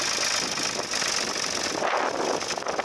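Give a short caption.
Ford 2600 tractor engine running steadily while it pulls a mounted plough through the field.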